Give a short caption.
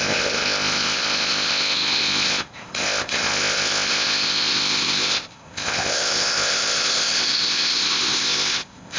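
A turning tool cutting a hard wood blank spinning on a lathe.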